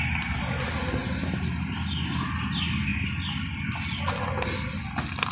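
Small birds chirping, a run of short falling calls in the middle, over a steady low background rumble. A few sharp clicks near the end fit a cat crunching dry kibble.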